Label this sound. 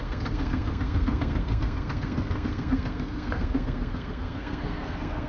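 escalator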